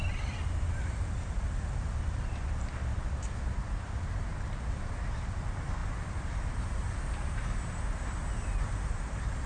Montreal: Parc Lafontaine Pond - Parc Lafontaine Pond
equipment used: M-Audio Microtrack
hill along pond